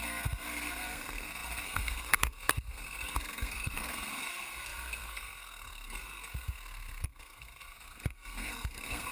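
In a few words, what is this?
motorcycle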